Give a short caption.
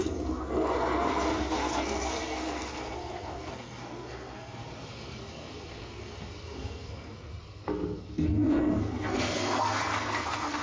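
A commercial flush-valve (flushometer) toilet flushing.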